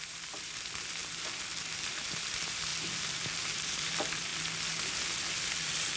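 Raw buffalo burger patties sizzling on a hot, lightly oiled indoor grill, the sizzle slowly growing louder as more patties are laid on the grates.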